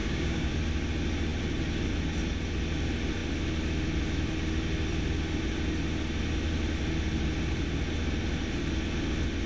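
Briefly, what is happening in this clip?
Single-engine light airplane's piston engine and propeller droning steadily in flight, heard from inside the cockpit.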